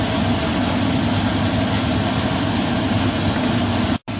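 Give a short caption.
Steady low rumbling hiss of sweet and sour sauce (onions, ketchup, hoisin sauce and chicken broth) heating in a frying pan on the stove as it is stirred with a wooden spatula.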